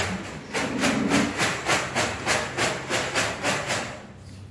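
Paper draw slips swishing inside a lidded plastic drum as it is shaken by hand in quick, even strokes, about four a second, to mix the lottery entries. The shaking stops about four seconds in.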